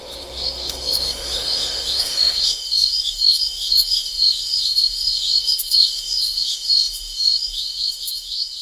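Crickets chirping in a rapid, regular rhythm, several chirps a second over a steady high trill. A faint low hum drops away about two seconds in.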